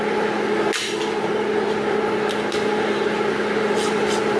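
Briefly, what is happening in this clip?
Light clicks and taps of a metal espresso portafilter and a coffee distributor being handled, over a steady low hum.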